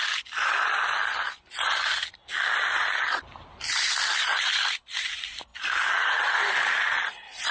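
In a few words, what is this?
trowel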